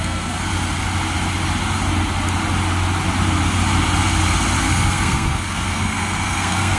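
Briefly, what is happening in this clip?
Mitsubishi Fuso FN 527 truck's diesel engine working uphill toward the listener, a low steady drone that grows louder as it approaches.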